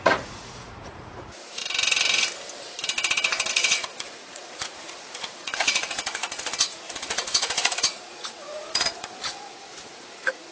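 A steel pin punch working against a pivot pin in a pallet stacker's lift linkage, making rapid metal-on-metal clicking and rattling. There are four runs of about a second each, with scattered single clicks between and after them.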